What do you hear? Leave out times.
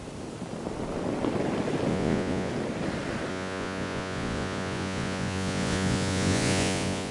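Small sea waves breaking and washing up a sandy beach. The surf swells and falls back in three surges.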